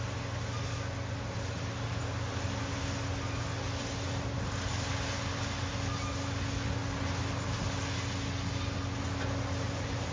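Sperry-New Holland TR86 combine running while harvesting soybeans: a steady low machine drone with a constant hum, growing slightly louder as the combine comes closer.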